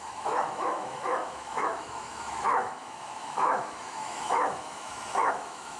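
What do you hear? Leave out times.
A Yorkshire terrier barks repeatedly, jealous because the other dog is being brushed.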